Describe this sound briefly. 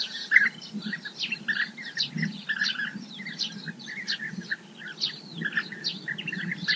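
European bee-eaters calling in a colony: many short calls repeated in quick succession and overlapping.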